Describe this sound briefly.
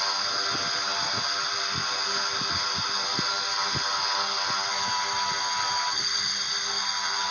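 Bench grinder motor running steadily, its spinning brush wheel scraping the copper-wound armature of an electric chainsaw motor, with irregular scratchy contacts as the armature is pressed against it.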